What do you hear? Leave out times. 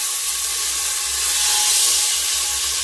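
Marinated sardines sizzling steadily in hot coconut oil in a pressure cooker as they are laid in to fry.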